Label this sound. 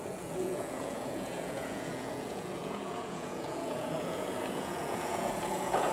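hall ambience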